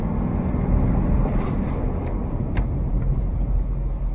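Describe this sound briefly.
Engine and road noise of a moving vehicle heard from inside its cabin.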